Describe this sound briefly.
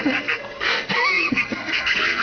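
People laughing and giggling.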